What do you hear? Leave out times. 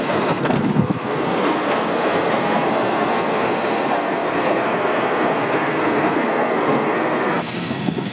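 Passenger train running along the track, heard from an open carriage window: steady wheel-and-rail noise with rapid clattering over the rails.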